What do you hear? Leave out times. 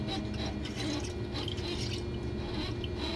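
25-pair telephone cable and its pull string rubbing and scraping as they are dragged by hand through a conduit, in irregular rasping strokes with a few faint squeaks. The pull is tight and needs force.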